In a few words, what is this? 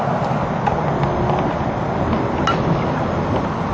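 softball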